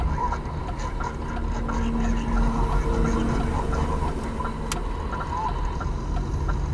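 Steady low engine and tyre rumble of a moving vehicle, heard from inside the cab, with a light tick about every half second.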